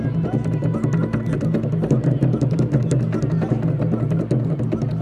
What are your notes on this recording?
Imagine 260 young people in intense movement in the empty stadium, drummers, contemporary and traditional dancers, acrobats, magicians…. You are listening to a bin-aural soundscape-recording of the Zambia Popular Theatre Alliance (ZAPOTA) rehearing for the opening of the Zone 6 Youth Sports Games… The complete playlist of ZAPOTA rehearsing is archived here: